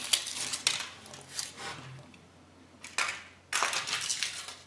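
Foil wrapper of a Kinder Surprise chocolate egg being unwrapped and crumpled, crinkling in bursts with a short lull partway through.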